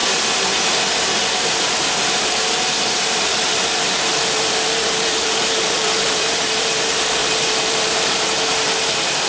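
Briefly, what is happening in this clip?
JF YDL-3000E capsule printing machine running, a steady mechanical whirr with a faint held hum through it.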